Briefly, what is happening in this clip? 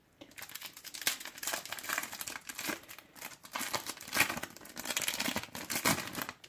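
Foil wrapper of a Match Attax trading-card booster pack crinkling as it is torn open and the cards are pulled out, in two spells of dense crackling with a short pause between.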